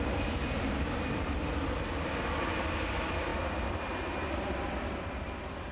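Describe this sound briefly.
Airbus A320-211's CFM56 jet engines spooling up for takeoff.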